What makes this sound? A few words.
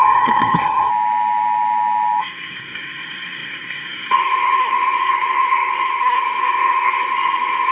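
emergency alert tone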